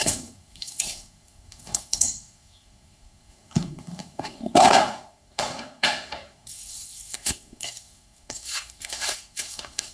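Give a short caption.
Slime being poured and peeled out of plastic tubs into a bowl of other slime.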